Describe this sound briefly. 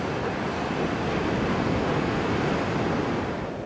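Surf breaking and washing onto a sandy beach, a steady rush of waves.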